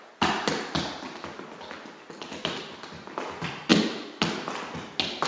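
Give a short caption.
Tap-dance steps.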